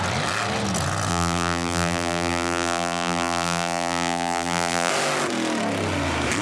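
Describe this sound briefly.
Big-tired race trucks' engines revving hard on a dirt track, the pitch climbing and dropping again and again as the throttle is worked.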